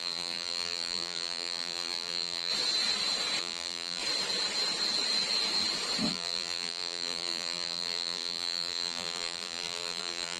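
Night insects such as crickets chirring as one steady high-pitched drone, over a constant hiss of flowing stream water. A single soft knock sounds about halfway through.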